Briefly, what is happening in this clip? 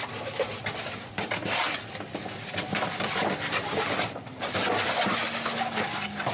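A mattress being hauled off a metal bed frame and tipped on its side: irregular rustling of the fabric cover and bedding, with scattered knocks and bumps.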